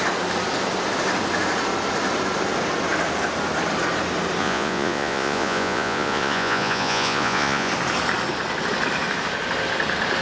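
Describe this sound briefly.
Liebherr articulated dump trucks driving over a bumpy test track: steady diesel engine and running noise.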